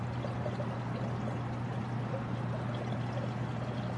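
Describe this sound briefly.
Reef aquarium water trickling and splashing steadily, with a constant low hum underneath.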